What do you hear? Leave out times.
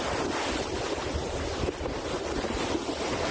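Steady wind buffeting the microphone over the rush of water and the low engine hum of a boat under way.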